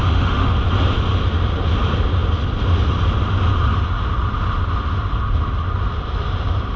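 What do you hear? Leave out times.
Airflow from paraglider soaring flight buffeting the harness-mounted camera's microphone.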